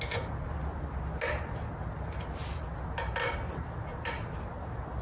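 A few faint, irregular metallic clicks and taps from a hand tool and small metal parts being handled, the loudest about one and a half seconds in, over a faint low hum.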